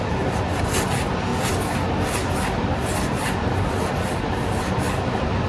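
Pokémon trading cards being slid one over another by hand as a pack is looked through: a run of soft, short swishes, with a light knock just after the start.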